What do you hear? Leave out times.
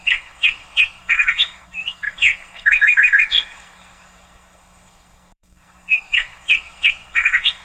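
Birdsong of quick chirps and short trills.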